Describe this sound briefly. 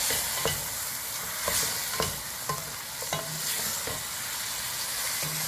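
Bone-in meat and garlic sizzling as they fry in oil in a granite-coated pot.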